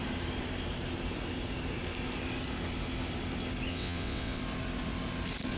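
Steady low outdoor rumble with a faint steady hum, and a single sharp click about five and a half seconds in.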